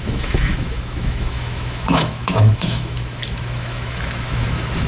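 Squid rings and pork sizzling in a wok, with a metal spatula scraping and knocking against the wok a few times about two seconds in.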